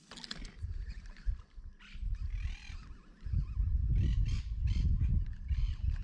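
Animal calls, several short wavering cries, over a low rumble.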